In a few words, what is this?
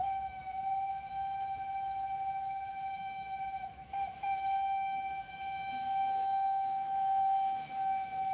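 steam locomotive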